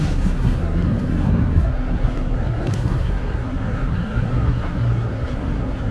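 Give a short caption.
A motor vehicle's engine running with a steady low hum, with a few faint clicks over it.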